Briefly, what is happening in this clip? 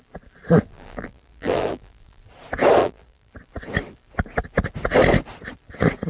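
Horse sounds: about half a dozen short, breathy snorts, spaced irregularly, with lighter clicks between them.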